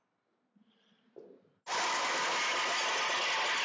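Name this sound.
weight sled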